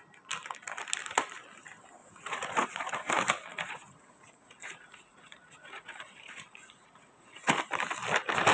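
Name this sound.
plastic bag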